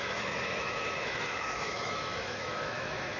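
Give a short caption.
Handheld hair dryer running steadily, blowing air across wet acrylic paint in a Dutch pour.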